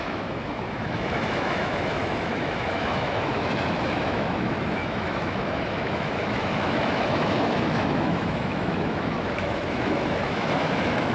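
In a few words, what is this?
wind and water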